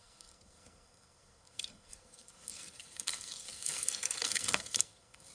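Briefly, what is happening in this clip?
Dry twigs rustling, crackling and snapping as a hand pushes and arranges kindling in a stone fire pit.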